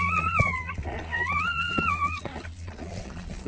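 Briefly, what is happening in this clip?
Newborn Anatolian Shepherd × Great Pyrenees puppy crying while its mother licks it.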